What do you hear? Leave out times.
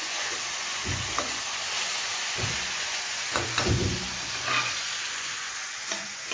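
Steady sizzling of food cooking in a metal pan, with scattered clinks and knocks of a metal utensil against the pan and pots.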